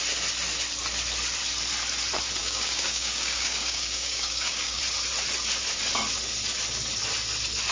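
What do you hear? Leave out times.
A steady hiss with faint scattered ticks and rustles, as plastic packaging and utensils are handled.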